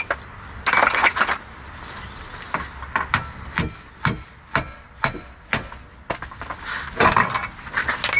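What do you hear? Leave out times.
Metal hand tools and parts clinking and knocking during work on a car's front hub.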